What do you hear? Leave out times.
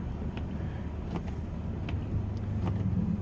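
Honda Odyssey minivan heard from inside the cabin while driving slowly on a snow-packed road: a steady low rumble of engine and tyres.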